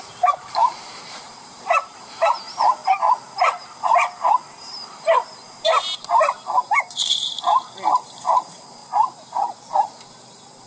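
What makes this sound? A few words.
dog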